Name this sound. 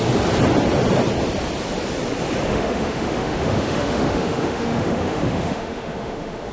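outdoor ambience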